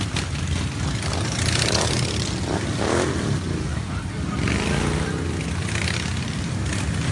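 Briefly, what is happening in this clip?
A column of large cruiser motorcycles riding past in a steady, loud low rumble.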